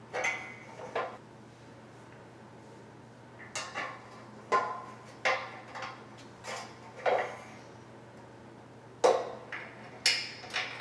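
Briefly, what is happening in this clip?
Steel bed frame parts and hardware clinking and knocking as they are handled and fitted by hand: a scatter of short sharp clicks and clanks, some ringing briefly.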